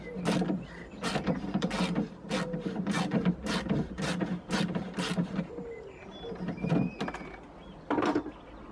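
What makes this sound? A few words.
hand tools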